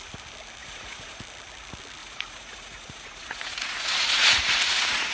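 Footsteps and rustling through dry leaves and undergrowth: faint at first with a few small snaps and ticks, then louder brushing over the last couple of seconds.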